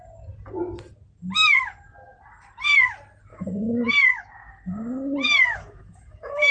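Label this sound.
cat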